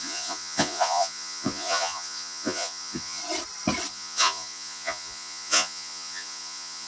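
Scattered, irregular sharp clicks and light knocks, about one or two a second, the loudest about four and a half seconds in, over a faint steady hiss.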